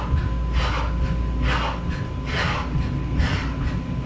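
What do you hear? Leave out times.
A woman breathing hard in rhythm while doing jumping jacks.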